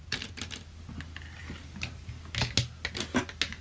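Irregular light clicks and taps of small makeup items being handled and fumbled, a few early on and a quicker run near the end.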